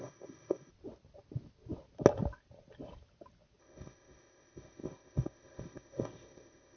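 Muffled, irregular thumps and knocks of a freediver moving underwater, picked up through an action camera's waterproof housing, with one louder knock a little over two seconds in.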